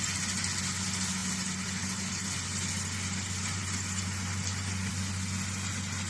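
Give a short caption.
Rice combine harvester's engine running steadily as the machine harvests, a constant low hum with a hiss above it.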